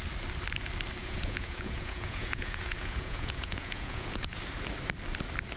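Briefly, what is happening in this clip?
Rain falling with wind buffeting the microphone, the sharp ticks of drops scattered throughout.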